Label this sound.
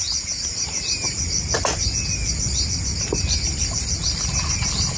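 crickets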